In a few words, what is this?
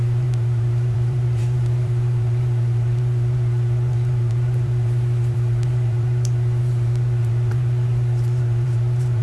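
electrical hum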